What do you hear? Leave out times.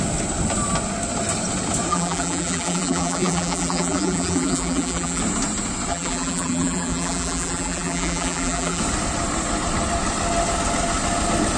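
HMT 3511 tractor's diesel engine running as it comes down a steep dirt slope pulling a loaded trolley.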